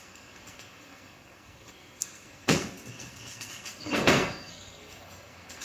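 Two knocks: a sharp one nearly three seconds in and a longer, heavier thud about a second and a half later.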